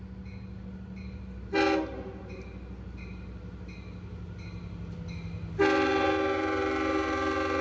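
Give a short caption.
Long Island Rail Road train horn sounding a chord: a short toot.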